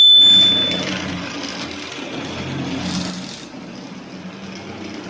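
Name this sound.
buzzer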